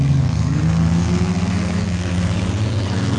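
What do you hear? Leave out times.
Engines of several small stock sedans racing on a dirt track, running hard with their pitch rising and falling over and over as they accelerate down the straights and lift for the turns.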